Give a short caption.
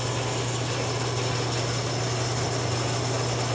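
Rockwell Beaver (Delta 28-540) 16-inch bandsaw running free with no cut, its electric motor belt-driving the blade wheels on new polyurethane tires. It runs smoothly with a steady low hum and whir.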